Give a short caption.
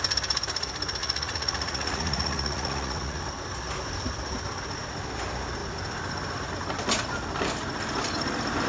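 Departing train rolling away, its steel wheels squealing in one steady high tone over a low rumble, with a few sharp metallic clanks.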